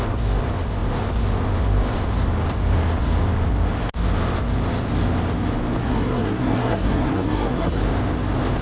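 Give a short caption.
Car on the move on an open road: steady tyre and wind noise with a deep rumble.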